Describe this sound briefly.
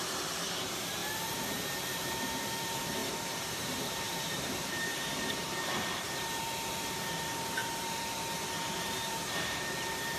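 Esko Kongsberg XP cutting table's milling spindle whining at high speed as it routes lettering into 1-inch Gator foam board.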